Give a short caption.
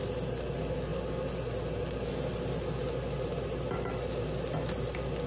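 Broccoli, asparagus, green onions and mushrooms sizzling steadily in hot oil in a frying pan.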